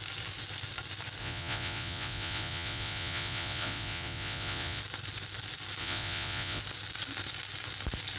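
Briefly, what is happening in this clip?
Floured Atlantic cod fillet frying in hot oil in a pan, a steady sizzle with fine crackling.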